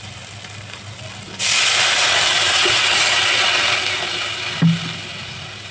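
Water poured into a hot steel kadai of oil-fried masala paste: a sudden loud sizzle and hiss about one and a half seconds in that slowly dies down. A single knock near the end.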